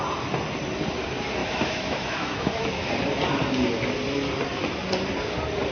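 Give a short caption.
Shopping-mall ambience.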